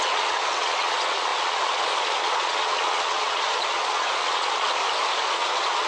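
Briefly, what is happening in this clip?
Shallow stream running over rocks in a small white-water riffle: a steady, even rush of water.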